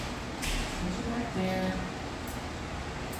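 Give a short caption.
Grooming scissors snipping a dog's coat in short runs of four or five quick cuts, with pauses between the runs. There are a couple of sharp single clicks in the pauses.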